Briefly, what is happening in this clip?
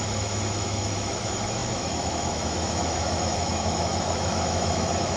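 Distant engine drone over steady background hiss.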